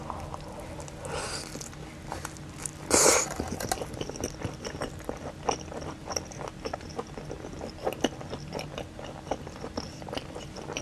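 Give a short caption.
Close-miked biting and chewing of a pizza slice: many short mouth clicks in an uneven run.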